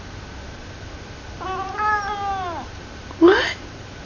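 Lynx point Siamese cat vocalizing at the leaves it is watching: one drawn-out meow that falls in pitch at its end, then about a second later a short, louder call that rises sharply in pitch.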